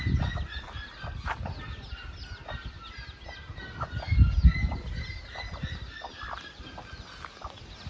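Free-range chickens clucking and chicks cheeping as they forage, with many short high chirps throughout. A low thump comes about four and a half seconds in.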